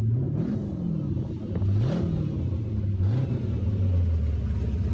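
Ford Ranger prerunner truck's engine revving up and dropping back three times as it drives across sand, then running steadily at a lower pitch once the truck pulls up, about four seconds in.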